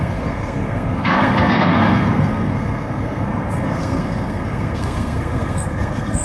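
Steady low outdoor rumble, with a loud rushing burst lasting about a second, about a second in.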